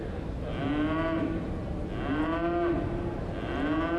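Cattle mooing: three calls of about a second each, each rising a little in pitch.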